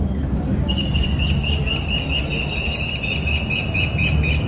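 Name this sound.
animal call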